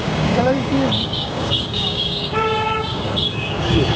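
Street traffic with vehicle horns honking: several short horn blasts, one after another, over the steady noise of engines.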